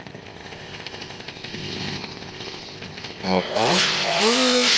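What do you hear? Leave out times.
Stihl MS 200T top-handle two-stroke chainsaw cutting pine branches, revved in short bursts with the engine pitch rising and falling on each squeeze of the throttle.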